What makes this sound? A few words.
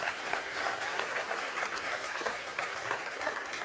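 applause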